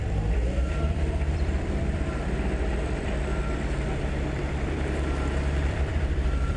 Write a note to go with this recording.
Lidl construction site, Easter Road, 19th June 2018, recorded from my bedroom window